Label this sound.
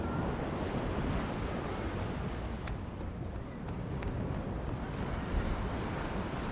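ocean waves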